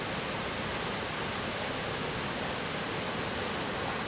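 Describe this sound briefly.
Tall waterfall on the Pigeon River, Minnesota's highest, plunging into a misty pool: a loud, steady rush and roar of falling water.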